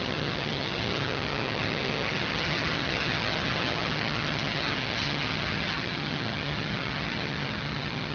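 Steady, even rushing noise that holds at one level throughout, with no distinct events in it.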